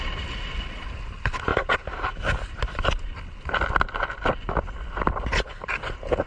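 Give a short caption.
Water splashing and sloshing as a wire-mesh fish trap with live fish in it is lifted up against a wooden outrigger boat, with scattered knocks and rattles of the trap against the hull. A steady low rumble of wind and sea runs underneath.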